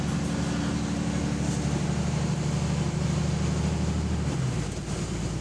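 Diesel engine of a Wright-bodied double-decker bus, heard from inside the cabin as it drives, with a steady low drone whose note drops about four and a half seconds in; the bus has an exhaust leak.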